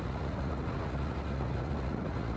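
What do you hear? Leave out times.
Honda CTX700N's parallel-twin engine droning steadily at a highway cruise of about 67 mph, under a steady rush of wind and road noise.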